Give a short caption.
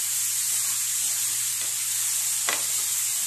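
Small wild mushrooms sizzling in hot oil as they are stirred with a spatula in a nonstick kadai, with scattered clicks of the spatula against the pan. The mushrooms have just gone into the onion and mustard-seed tempering and are frying on a low gas flame.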